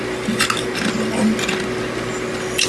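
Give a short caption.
Pringles potato crisp being chewed: faint crunching.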